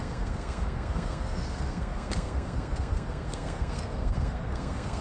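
Footsteps of a person walking on paved paths: irregular light clicks over a steady low rumble.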